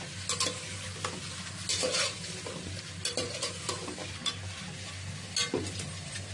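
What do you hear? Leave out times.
Raw chicken pieces sizzling in hot oil in a metal pot while being stirred with a perforated metal ladle. The ladle scrapes and clicks against the pot at irregular moments. The meat is being browned (bhuna) to cook off its rawness.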